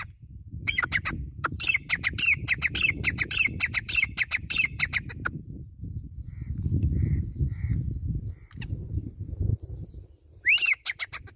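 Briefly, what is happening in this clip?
Grey francolin calling.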